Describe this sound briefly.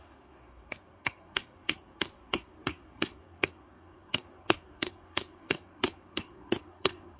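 A small hammer tapping on a short section of log.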